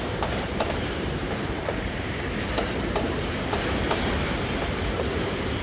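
Empty freight wagons rolling past close by, a steady deep rumble of steel wheels on rail with repeated clicks as the wheels cross rail joints.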